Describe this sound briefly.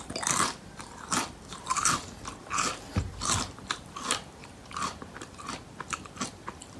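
Crunchy chips being bitten and chewed.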